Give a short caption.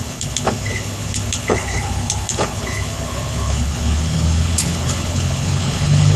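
Hyundai Sonata (LF) door locks clicking in quick pairs as the key fob is pressed lock–unlock–lock.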